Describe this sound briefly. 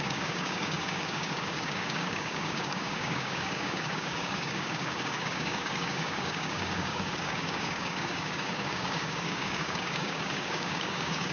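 Steady splashing and rushing of water from a plaza fountain, water falling from spouts in a tiered stone wall into a pool, with a faint steady hum underneath.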